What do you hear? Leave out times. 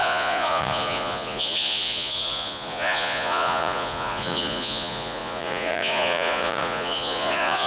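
Live basketball game court sound in a large echoing hall: the ball bouncing on the wooden court among indistinct shouts from players and spectators.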